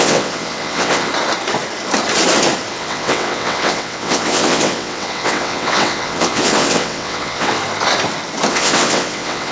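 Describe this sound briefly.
Bottle-factory machinery handling loaded bottles.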